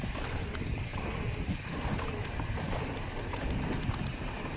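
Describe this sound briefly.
Mountain bike rolling fast down a dirt forest singletrack: steady rumble of tyres on dirt and rattle of the bike, with wind buffeting the microphone.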